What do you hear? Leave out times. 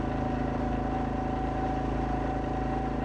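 ATV engine running at a steady cruising speed, its drone holding a nearly constant pitch with only slight wavering.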